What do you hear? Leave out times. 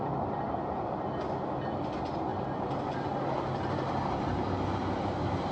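Amtrak passenger train rolling past at speed: wheels clicking over the rails and cars rumbling.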